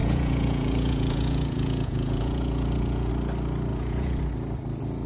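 A quadracycle's 6.5 HP single-cylinder four-stroke engine running steadily as the quadracycle drives away, its sound fading gradually.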